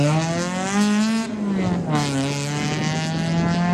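Peugeot 206 rally car's engine accelerating hard out of a corner. Its pitch climbs, breaks and drops for a gear change about one and a half seconds in, then climbs again.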